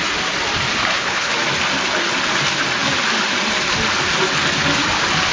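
Water pouring from the three spouts of a tiled village fountain into its stone trough: a steady splashing rush.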